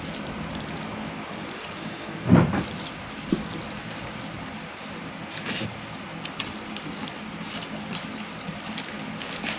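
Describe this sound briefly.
Fingers mixing rice into chicken curry on a steel plate.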